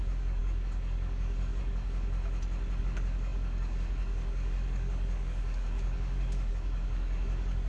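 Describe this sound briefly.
Ford F-350 pickup's engine running with a steady low drone and no change in pitch.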